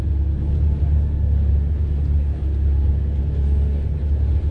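Boat engine running steadily under way, a loud, even low drone heard from inside the passenger cabin.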